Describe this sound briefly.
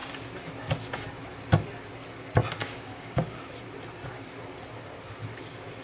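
A handful of sharp knocks and taps of things being handled.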